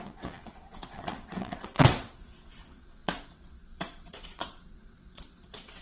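Die-cut card sheet being handled and its pieces popped out: a series of sharp, irregular clicks and snaps, the loudest about one and a half seconds in, with rustling of stiff card between them.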